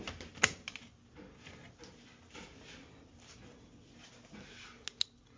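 Plastic clicks and handling noise from a Lux wall thermostat: a sharp snap about half a second in as it is pressed onto its wall plate, scattered lighter clicks and rustling, then two quick clicks near the end as its buttons are pressed.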